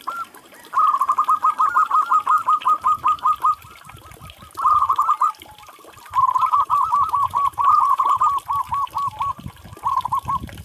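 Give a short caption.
Zebra dove (perkutut) cooing.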